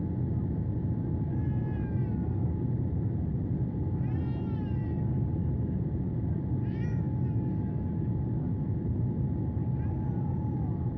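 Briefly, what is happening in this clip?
Boeing 787 cabin noise on approach: a steady low rush of airflow and engines with a thin steady hum.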